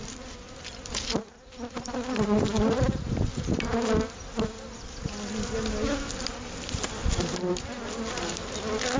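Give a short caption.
Agitated honeybees flying close around the microphone, a wavering buzz that rises and fades as they pass. Scattered sharp knocks of bricks being handled and set on the ground.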